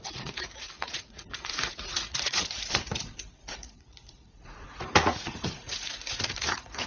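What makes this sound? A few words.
plastic packaging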